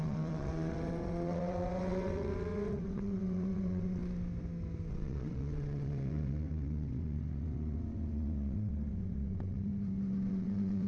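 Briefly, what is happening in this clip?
Yamaha MT-09 three-cylinder engine through a Scorpion full exhaust system, ridden at speed.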